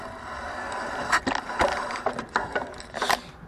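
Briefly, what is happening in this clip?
A bicycle riding a pump track: tyres rolling over the rollers and round the berms, the rushing noise swelling and fading with each rise and dip.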